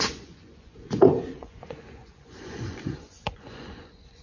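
Handling noises on a wooden workbench as hand tools are picked up and moved: a loud clunk about a second in, soft rustling, then a sharp click.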